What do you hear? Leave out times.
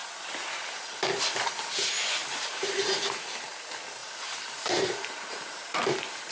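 Handling noise from the subwoofer teardown: a few separate knocks and light clatters as tools and the speaker cabinet are handled.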